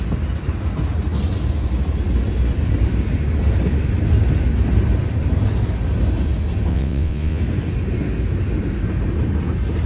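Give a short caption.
Freight train rolling by, a steady heavy rumble of locomotives and rail cars on the track.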